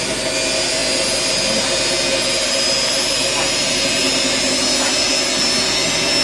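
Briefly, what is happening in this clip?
Electrolux front-loading washing machine running, a steady mechanical hum with a faint high motor whine.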